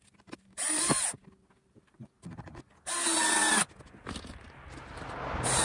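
Cordless drill-driver driving screws into new wooden roof planks, running in three short bursts, the last near the end.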